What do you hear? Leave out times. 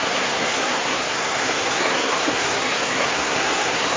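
Shallow rocky stream rushing over and around boulders: a steady, even rush of running water.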